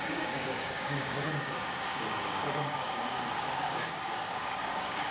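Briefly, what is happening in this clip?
Steady, loud rushing of air from a fan or blower-type machine, with faint voices talking underneath.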